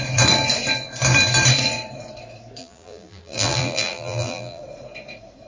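Small draw balls rattling and clinking against a glass bowl as a hand stirs them, with the glass ringing thinly. There is a burst of about two seconds, then a shorter one a little after halfway.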